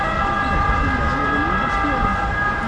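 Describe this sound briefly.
A distant siren holding steady tones, with wind rumbling on the microphone and faint voices.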